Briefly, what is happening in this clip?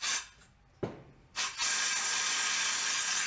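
Compressed-air blowgun hissing through the water passage of a 1937 Sears Waterwitch outboard: three short blasts.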